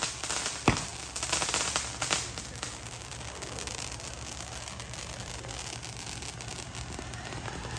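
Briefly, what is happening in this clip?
Consumer fireworks going off.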